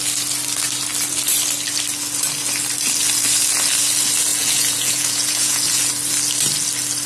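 Sliced onions sizzling and crackling in hot oil with mustard, cumin and fenugreek seeds in a kadai, the tempering for a curry, with a steel spatula stirring and scraping the pan now and then.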